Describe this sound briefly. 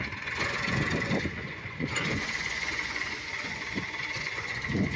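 Eicher 480 tractor's diesel engine running steadily with a constant high whine while its hydraulic tipping trolley dumps a load of soil.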